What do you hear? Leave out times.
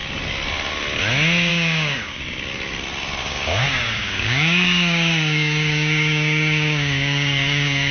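Two-stroke chainsaw making a felling cut in a tree trunk at full throttle, its pitch sagging and recovering as the chain loads up in the wood.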